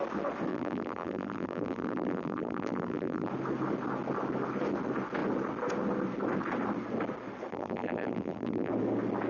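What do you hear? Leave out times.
Twin-turbo V6 of a Mitsubishi 3000GT VR-4 with upgraded 19T turbos, heard from inside the cabin at freeway speed.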